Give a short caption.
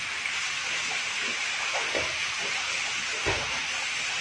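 Waterfall pouring steadily into a rock pool.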